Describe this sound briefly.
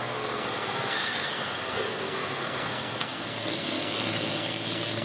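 Turbocharged diesel farm tractor engines running hard under full load while pulling a weight-transfer sled.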